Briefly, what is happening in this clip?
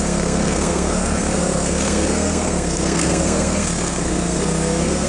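Trial motorcycle engine revving up and down in repeated bursts under load while climbing a steep slope.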